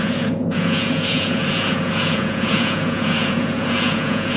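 Gravity-feed dual-action airbrush spraying white paint onto nail tips through a stencil: a hiss that cuts out briefly about half a second in, then comes in short pulses about twice a second as the trigger is worked.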